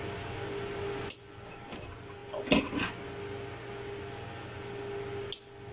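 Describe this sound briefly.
A few sharp clicks and taps from handling wire and small tools at a workbench, over a steady fan-like electrical hum.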